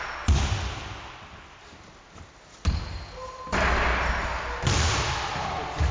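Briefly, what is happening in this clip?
Basketballs hitting the rim and backboard and bouncing on a wooden gym floor, about fifteen impacts, each ringing on in the hall's echo.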